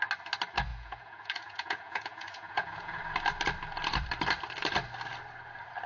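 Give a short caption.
Hard plastic toy cars cracking and snapping under a car tyre, in several clusters of sharp cracks, over a car engine running.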